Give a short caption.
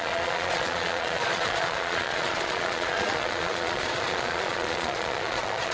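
Three-rail model train running steadily around the layout: an even whir of the locomotive's electric motor and gearing, with the wheels running over the track.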